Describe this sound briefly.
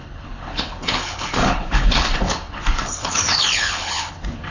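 Metal tube sections of a carpet power stretcher being handled and fitted together: a series of clanks, clicks and knocks.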